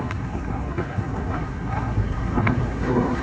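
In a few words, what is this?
passenger train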